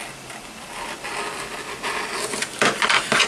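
Rotary cutter rolling across fabric on a cutting mat with a faint scratchy crunch, trimming loose threads, followed by a few sharp clicks about three seconds in as the cutter is handled.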